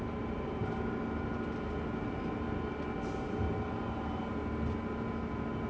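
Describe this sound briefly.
Leyland Olympian double-decker bus with a Cummins LT10 diesel engine and ZF 4HP500 automatic gearbox, running through traffic.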